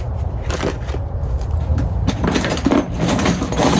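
Metal hand tools clinking and clattering as they are handled and set down on a pile of tools. There are a few separate clinks at first, then a denser, louder clatter in the second half.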